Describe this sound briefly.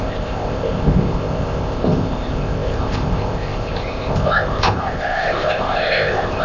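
Outdoor ambience at a rugby field: distant shouts from players and spectators over a steady low rumble.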